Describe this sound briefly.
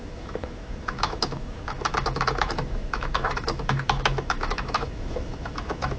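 Computer keyboard typing, faint.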